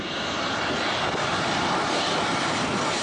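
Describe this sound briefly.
Airbus A320-family jet airliner's engines on final approach as it passes low overhead.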